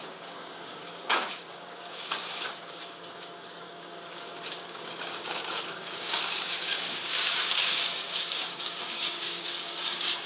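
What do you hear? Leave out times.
Hydraulic excavator with a demolition jaw attachment crushing concrete rubble: irregular loud cracks and crunches of breaking concrete over the steady running of its diesel engine.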